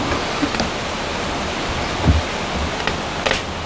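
A few light clicks and knocks of things being handled over a steady background hiss, the sharpest a quick double click about three and a half seconds in.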